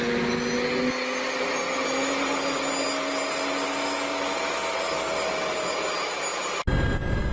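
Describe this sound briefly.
Gazelle helicopter's Turbomeca Astazou turboshaft spooling up, heard from inside the cockpit: a high turbine whine climbs steadily in pitch.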